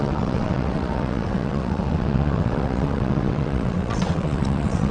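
Go-kart engine running steadily at low speed, with a faint click about three and a half seconds in.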